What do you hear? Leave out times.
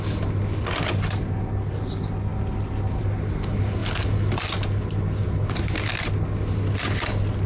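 Potato slices being laid by hand onto a baking-paper-lined tray: irregular light taps and crinkles of the paper.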